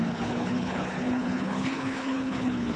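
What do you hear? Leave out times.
Holden Commodore's engine held at high revs through a burnout, over the hiss and squeal of its spinning rear tyres.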